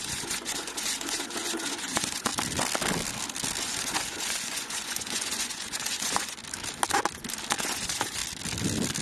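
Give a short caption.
Wind buffeting a moving action-camera microphone in irregular gusts, over the crunch and rattle of a mountain bike rolling across rocky dirt singletrack.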